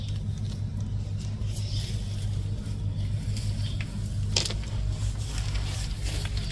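A steady low hum runs throughout, with a few light rustles and clicks of rue stems and leaves brushing against a handheld phone. The sharpest click comes about four seconds in.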